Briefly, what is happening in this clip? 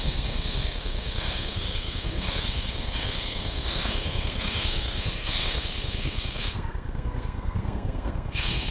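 Aerosol spray can spraying in long bursts: a steady hiss cut by short pauses.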